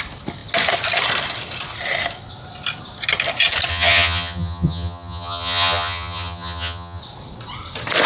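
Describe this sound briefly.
Insects chirring steadily at a high pitch.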